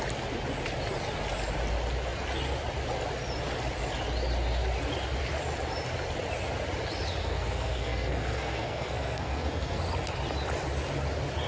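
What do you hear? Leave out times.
Shallow creek water running steadily over riffles, with a low rumble underneath. A few sharp clicks.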